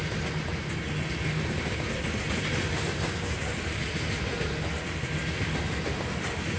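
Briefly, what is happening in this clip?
Covered hopper cars of a freight grain train rolling steadily past: a continuous rumble of steel wheels running on the rails.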